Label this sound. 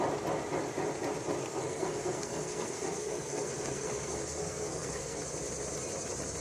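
model train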